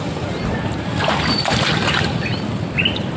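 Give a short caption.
Steady low wash of water and wind at the shoreline, with a few short bird chirps.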